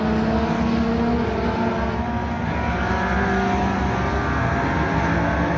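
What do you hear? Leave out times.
Several dirt-track race cars running laps together, their engines overlapping, each pitch rising and falling as they accelerate and lift through the turns.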